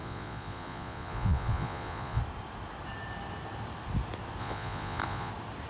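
A single sharp click of a putter striking a golf ball about five seconds in, over a steady high chirring of crickets. A few soft low thumps come earlier.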